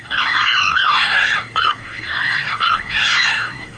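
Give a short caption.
Many gulls calling over one another at once, a dense, continuous clamour of overlapping calls with no real break.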